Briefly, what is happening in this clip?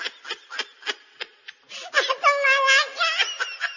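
A man laughing hard.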